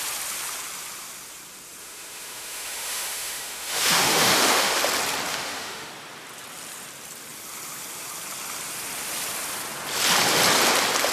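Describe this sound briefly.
Ocean surf.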